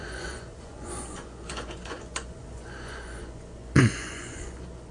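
A few scattered keystrokes on a computer keyboard, with a louder knock about four seconds in.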